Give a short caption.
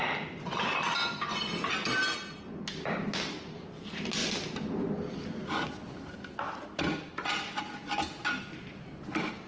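Metal knocks and clanks from hand tools working at a stuck intake manifold on a small-block Chevy 350.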